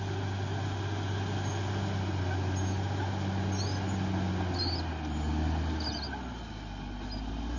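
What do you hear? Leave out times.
Caterpillar D6R XL bulldozer's diesel engine running as it pushes a blade-load of soil.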